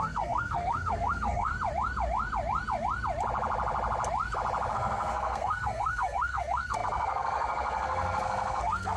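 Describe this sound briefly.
Ambulance siren heard from inside the moving vehicle.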